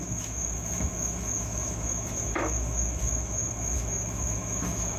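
A steady high-pitched trill like an insect's sings without a break over a low hum, with one sharp knock about two and a half seconds in.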